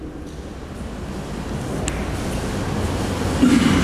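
A low rumbling noise that swells gradually louder, with a brief faint high click about halfway through.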